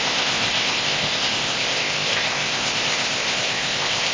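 Diced raw chicken breast sizzling in hot oil in a pan, a steady, even crackle.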